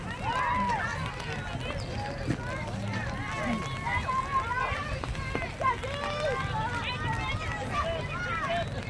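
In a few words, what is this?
shouting voices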